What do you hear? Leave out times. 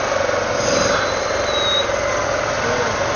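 Motorcycle engine running at low speed in slow, congested city traffic.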